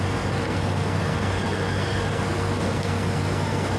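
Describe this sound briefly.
Costa wide belt sanding line (2005, 52-inch KBH machines) running, a loud steady industrial drone with a constant hum.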